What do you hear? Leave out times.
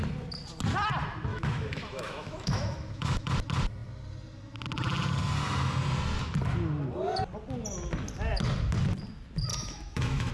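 Indoor volleyball rally sounds in a large gym: repeated sharp slaps of the ball being hit and striking the floor, mixed with players' shouted calls.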